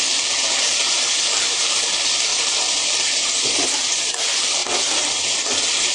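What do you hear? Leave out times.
Steady loud hiss of stovetop cooking on a gas burner.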